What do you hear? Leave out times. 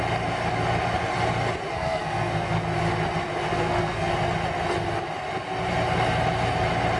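Bobcat 873F skid steer's Kubota four-cylinder turbo diesel running continuously, with a steady whine over the engine note.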